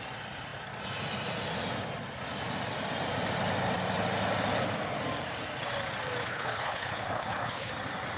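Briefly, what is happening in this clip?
Diesel engine of a 2007 Freightliner Columbia truck tractor running.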